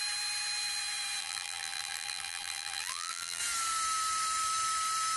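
Electric drill running in reverse with a 3/8-inch bit, boring through a rubber grommet blank: a steady motor whine that steps up in pitch about three seconds in.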